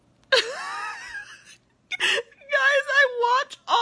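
A woman's high, wavering voice, half laughing and half crying: a loud breathy gasp that rises in pitch about half a second in, a short sharp breath near two seconds, then a drawn-out wavering wail.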